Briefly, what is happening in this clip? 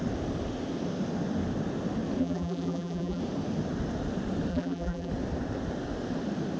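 Creek water rushing over rocks, a steady, unbroken rush.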